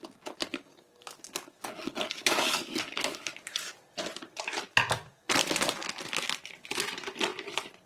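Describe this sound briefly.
Plastic packaging of rice cakes crinkling in irregular bursts as the pack is handled and the cakes are pulled out.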